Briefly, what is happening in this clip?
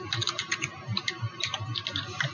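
Computer keyboard typing in several short runs of keystrokes, with pauses between them.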